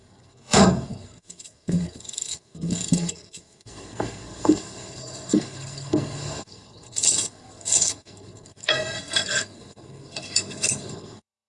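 Kitchen utensils and cookware handled: a sharp knock with a ringing decay about half a second in, then short knocks and scraping, and a run of ringing clinks of metal and dishes near the end.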